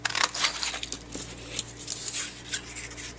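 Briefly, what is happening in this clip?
Printed paper strips being handled, torn and cut with scissors.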